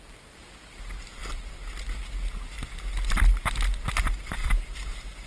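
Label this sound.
airsoft gun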